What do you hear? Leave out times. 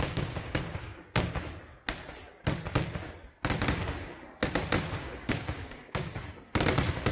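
Kerala temple fireworks (vedikkettu) barrage.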